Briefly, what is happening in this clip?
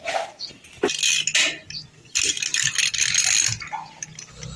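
Loose broken rock clinking and clattering in short bursts as dug-out stones are tipped from a bucket onto a spoil pile.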